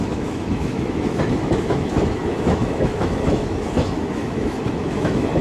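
Indian Railways passenger coaches rolling past close by: a steady rumble of steel wheels on rail, with many sharp clacks as the wheels cross rail joints.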